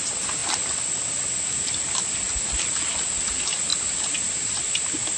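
Insects chirring steadily at a high pitch, with faint scattered clicks and taps.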